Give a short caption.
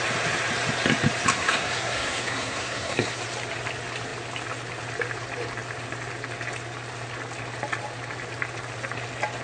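Chicken wings simmering in coconut milk in a pot, a faint steady bubbling and sizzling with scattered small ticks and pops.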